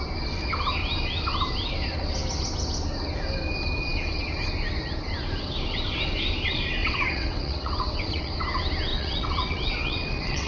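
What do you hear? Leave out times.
Outdoor ambience.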